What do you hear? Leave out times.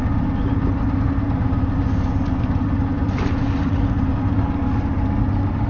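Boat motor idling steadily.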